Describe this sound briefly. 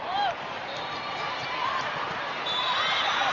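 Sports-hall ambience during a volleyball match: sneakers squeaking on the court floor in short chirps.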